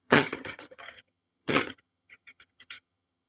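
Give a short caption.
Handling noise.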